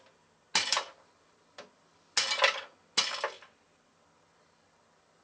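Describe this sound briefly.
Popcorn kernels popping inside a Junior Chef See-It-Pop toy popper that is heated by a light bulb: sharp, irregular pops, some single and some in quick runs of several.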